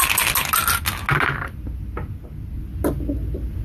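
Dice rattling and clattering as they are shaken and rolled for about two seconds, then a single click a little later.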